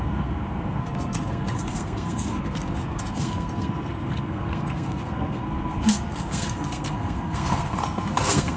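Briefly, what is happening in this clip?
A small dog chewing and gnawing a chew treat, with scattered soft clicks of its teeth, over a steady background hum.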